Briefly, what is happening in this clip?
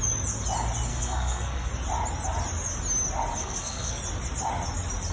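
Wild birds calling.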